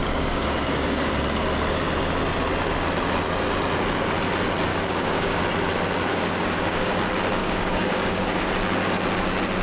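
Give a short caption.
A green John Deere articulated tractor's diesel running steadily under load while pulling a plow.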